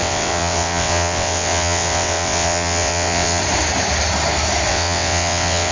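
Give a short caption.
Freight train's hopper cars rolling past: steel wheels running on the rails in a loud, steady rumble.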